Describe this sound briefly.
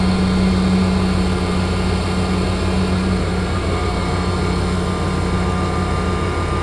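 A steady engine drone, a low even hum with overtones that holds unchanged throughout.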